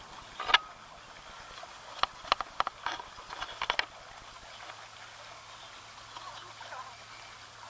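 Sharp clicks and taps of a white cockatoo's beak pecking and biting at the camera against the aviary's wire mesh. They come in scattered groups: a few at the start, one a little later, and a quick run in the middle.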